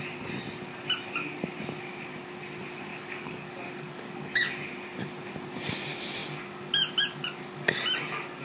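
A squeaky dog toy squeaking in short, separate squeaks, played back through a phone's small speaker. A few single squeaks come first, then a quick run of three about seven seconds in, with a couple more near the end.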